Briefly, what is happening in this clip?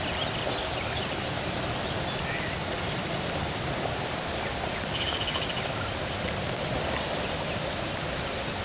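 Steady outdoor ambient noise with a few faint, short bird chirps scattered through it.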